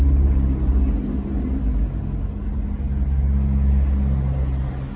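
Car engine and road rumble heard from inside the cabin while driving: a steady low drone with a faint engine hum.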